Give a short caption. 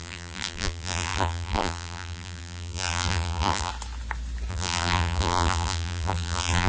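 Blue slime being stretched, folded and squeezed by hand, giving sticky crackling and clicky pops.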